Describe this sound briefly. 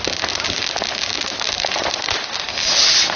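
Many New Year's Eve fireworks and firecrackers going off across a town, a constant rapid scatter of pops and bangs.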